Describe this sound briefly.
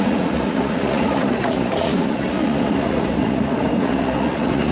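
Bicycle rolling fast downhill on pavement: a steady tyre hum.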